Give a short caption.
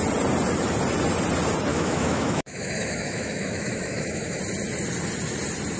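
Malkit combine harvester running, its engine and threshing works making a loud, steady din, with wind noise on the microphone.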